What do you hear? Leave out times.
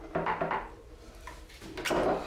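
Wooden knocks and rubbing from a board being shifted in a wooden-screw shoulder vise: a series of separate clunks.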